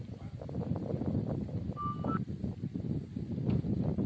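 Low rumbling and rustling noise from a handheld camera being carried along on foot, with irregular soft knocks. A short two-step high tone, rising slightly, comes about two seconds in.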